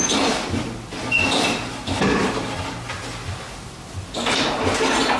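Rustling and creaking as a person shifts about inside a wooden strip kayak slung from ropes, with a sharp knock a little over one and a half seconds in.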